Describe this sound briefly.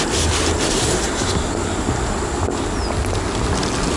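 Light water splashing and lapping as a small bream is drawn along the surface on the line.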